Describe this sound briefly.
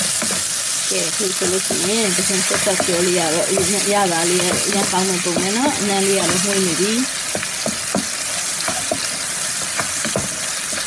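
Shrimp sizzling in hot chili oil in a nonstick wok while a wooden spatula stirs and scrapes them.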